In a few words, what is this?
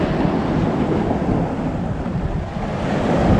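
surf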